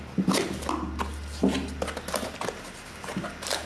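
Hands opening a small cardboard box: a scatter of sharp taps and scrapes as the cardboard flaps are handled and pulled up, over a faint steady low hum.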